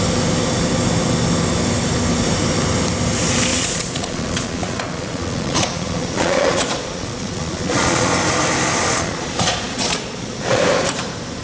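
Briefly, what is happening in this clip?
Automatic template sewing machine stitching a T-shirt placket opening through a plastic template, running steadily, broken by several brief pauses and short sharp noises.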